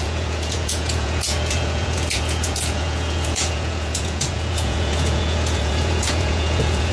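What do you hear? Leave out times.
Plastic clips of an HP laptop's screen bezel clicking and snapping as the bezel is pried off the display lid by hand: about a dozen sharp, irregular clicks over a steady low hum.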